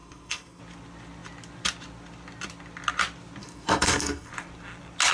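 Sealed Tech Deck fingerboard package being pried and torn open by hand: scattered clicks and crackles, a dense burst of crackling about four seconds in, and a sharp snap just after five seconds.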